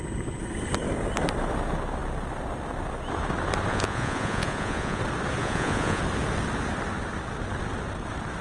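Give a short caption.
Large RC model airplane's engine and propeller heard from a camera mounted on the plane.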